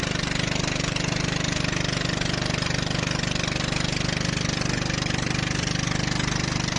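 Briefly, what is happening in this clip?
The motor of a small wooden river longboat running steadily with a fast, even pulse, driving the boat along under way.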